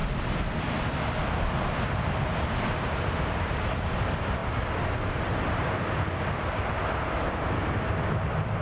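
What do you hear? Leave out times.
Engine noise from a Boeing 787-8's Rolls-Royce Trent 1000 turbofans, loud and steady, as the airliner rolls out along the runway just after touchdown. A faint whine runs beneath it.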